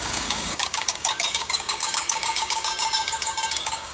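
A spoon beating raw eggs in a steel tumbler: rapid metallic clinking with the tumbler ringing, starting about a second in and stopping near the end.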